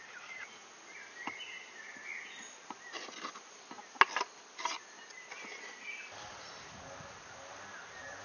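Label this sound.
rooster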